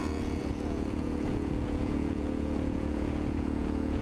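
Motorcycle engine running at a steady cruising speed, its pitch easing slightly in the first moment and then holding, with wind rushing over the on-bike microphone.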